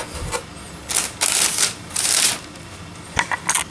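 Cardboard shoe box and tissue paper being handled: a few short papery rustles, then a quick run of sharp clicks and taps near the end.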